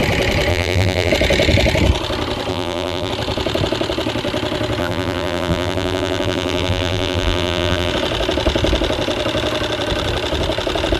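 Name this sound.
boat motor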